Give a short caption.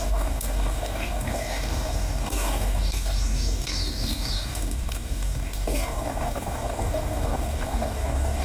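Thick chicken curry bubbling steadily in a metal pot over a wood fire, with a few sharp crackles from the burning wood.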